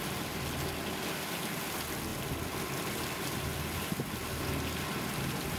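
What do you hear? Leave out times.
A fishing boat's engine running under a steady rush of wind and water, with wind buffeting the microphone in low, uneven gusts.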